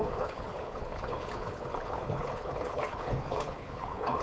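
Pasta sauce simmering and bubbling in a steel pot as it is stirred with a wooden spoon, with a few soft knocks of the spoon against the pot.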